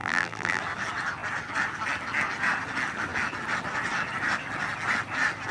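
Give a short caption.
A large flock of runner-type domestic ducks quacking all at once, a dense clamour of many overlapping calls that never lets up.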